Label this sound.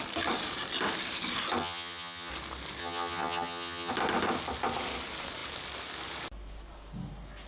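stirring ladle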